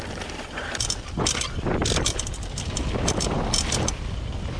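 Mountain bike descending rough trail at speed: wind rushing on the microphone and tyres rumbling, with frequent sharp clacks and rattles from the bike over bumps, busiest from about a second in.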